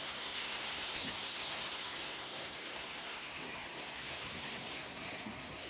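Continuous crayfish fryer line running: a steady rushing hiss that eases off about three seconds in.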